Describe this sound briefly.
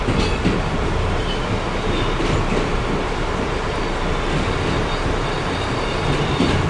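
R160B subway car with Siemens propulsion running, heard from inside the car: a steady rumble of wheels on the rails, with a few sharp clicks and short faint squeals from the wheels.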